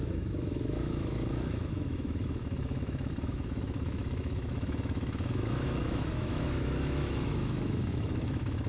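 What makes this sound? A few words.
motorcycle engine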